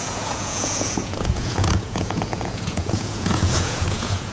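Close rustling and scattered small clicks as a Burmese python works at a rabbit on bark bedding, with a hissy noise in the first second and one loud knock near the end.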